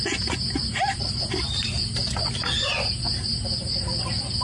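Crickets chirring in a steady, high, evenly pulsing trill, with a few faint knocks and taps.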